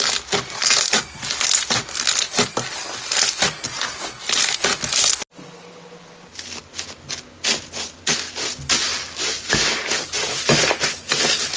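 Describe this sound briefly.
Hands squishing, stretching and pressing slime, with rapid sticky crackling clicks and pops as air pockets burst, in several stretches with short louder squelches.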